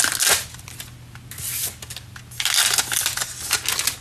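Foil baseball card pack wrappers being torn open and crinkled, in two spells: one at the start and another about three seconds in.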